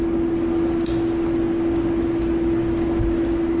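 A few sharp computer mouse clicks, the clearest about a second in, while drawing freehand strokes with the mouse, over a steady low electrical hum.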